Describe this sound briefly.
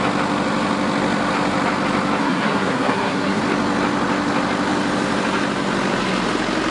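Old stationary engine power unit running at a steady speed, belted to drive a vintage sawmill.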